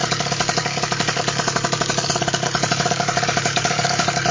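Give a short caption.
Malaguti Phantom F12 scooter's tuned two-stroke engine, with a Stage6 Sport Pro MK2 cylinder, Mikuni TM24 carburettor and Yasuni C20 exhaust, idling steadily.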